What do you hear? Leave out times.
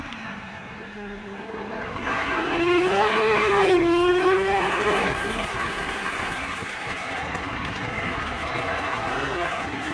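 Kawasaki ZXR400 race bike's inline-four engine with a Pipewerx exhaust, heard from on board at racing speed.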